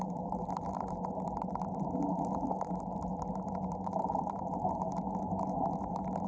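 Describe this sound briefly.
Steady, muffled drone of a boat engine heard underwater, with faint scattered crackling clicks over it.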